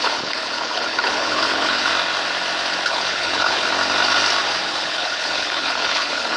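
Hartford VR150's 150cc single-cylinder air-cooled engine running at low speed on a rough, rocky dirt track, under a steady hiss, with a few sharp clicks as the bike jolts over the stones.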